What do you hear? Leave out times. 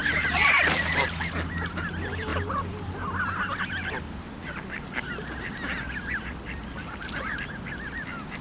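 A flock of Canada geese honking, many short calls overlapping on and off throughout.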